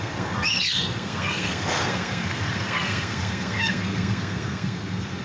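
Cockatiel giving short whistled chirps: a louder one that slides up and down about half a second in, then a few fainter chirps.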